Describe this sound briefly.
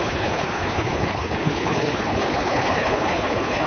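Black Sea surf breaking and washing up a sandy beach, a steady rush of waves with slight swells in level.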